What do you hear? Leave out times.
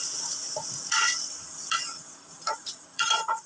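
Fried baby potatoes being tipped and scraped out of a hot metal pan onto a stone grinding slab.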